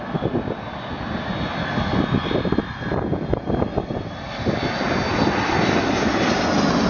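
Boeing 757 jet airliner on low final approach, its engines' whine and rumble growing steadily louder as it closes in and passes low overhead.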